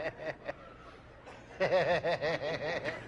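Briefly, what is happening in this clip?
A person laughing in two bouts of quick, repeated 'ha-ha-ha' pulses.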